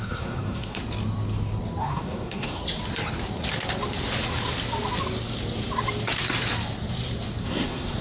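Macaques moving and feeding in a tree: leaves rustling and twigs snapping, with sharp snaps about three, three and a half and six seconds in. Faint high chirping calls sound between them.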